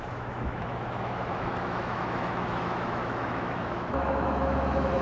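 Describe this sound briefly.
Road traffic: a steady rush of passing vehicles.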